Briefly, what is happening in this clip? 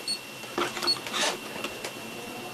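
Light clicks and taps of metal multimeter probe tips being placed on and moved between the NiCd cells of an opened cordless-drill battery pack.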